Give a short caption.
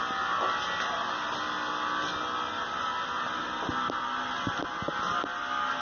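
Steady hum of a room.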